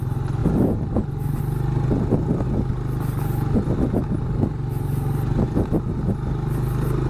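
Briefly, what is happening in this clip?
Motorcycle engine running steadily at low revs on a rough, rocky trail, with frequent knocks and rattles from the bike jolting over the stones.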